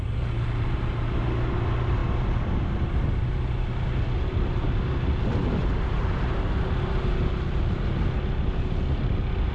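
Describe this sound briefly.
Honda Super Cub C125's single-cylinder four-stroke engine and exhaust running at a steady cruise, under an even rush of wind and road noise.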